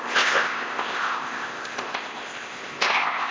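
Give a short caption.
Ice hockey skates scraping and carving on the ice, with sharp clacks of sticks and puck striking several times.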